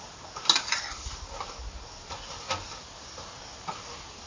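A few light clicks and taps over a faint steady hiss, with a quick cluster of clicks about a second in and single ticks after.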